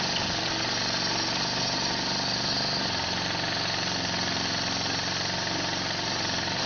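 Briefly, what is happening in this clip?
Mini skid steer loader's engine running steadily under throttle as the machine works a log grapple, its note dipping briefly a few times.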